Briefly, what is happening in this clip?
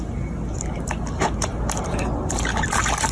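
Corgi puppy splashing and pawing at water in a small plastic tub: scattered small splashes and clicks over a steady low rumble.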